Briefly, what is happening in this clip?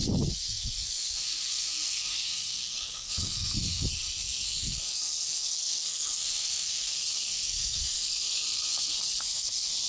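Rattlesnakes rattling.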